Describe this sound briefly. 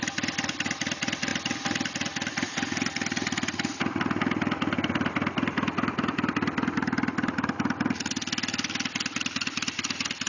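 1980 Kawasaki KZ750 twin's air-cooled parallel-twin engine running steadily after a kick start.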